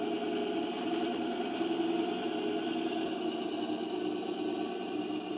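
Simulated diesel engine sound from the onboard sound module of an RC O&K L25 wheel loader model, running steadily through its small speaker while the model drives over a step.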